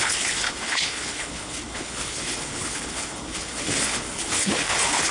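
Hands handling a smartphone and its packaging on a table: a light tap about a second in, then a brief rustle near the end.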